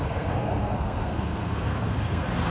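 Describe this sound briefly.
Steady low rumble of road traffic.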